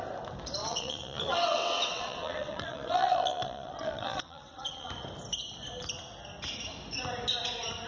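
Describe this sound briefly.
Basketball being dribbled and bouncing on a hardwood gym floor during a game, in a large echoing gym, with indistinct voices of players and spectators calling out throughout.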